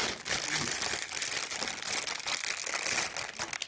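Clear plastic bag around model-kit runners crinkling as it is handled: a dense crackle that stops abruptly near the end.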